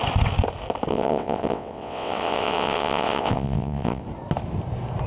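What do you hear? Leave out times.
Fireworks going off.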